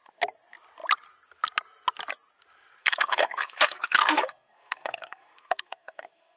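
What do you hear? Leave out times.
Sea water splashing and sloshing close to the microphone in quick, irregular bursts, like a swimmer's strokes.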